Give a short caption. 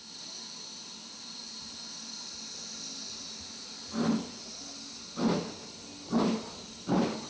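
BR Standard 9F 2-10-0 steam locomotive starting its train: a steady hiss of steam.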